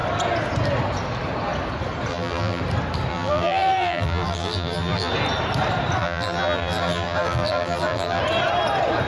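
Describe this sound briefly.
Busy hall of volleyball play: the thuds of volleyballs being hit and bouncing over a steady murmur of many voices. Players shout during the rally.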